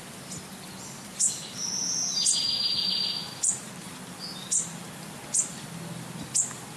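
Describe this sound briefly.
Birdsong.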